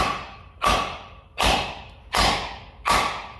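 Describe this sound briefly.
Hammer blows on a wooden 2x4 block, driving an aluminum traction-bar bushing into a leaf spring eye: one blow.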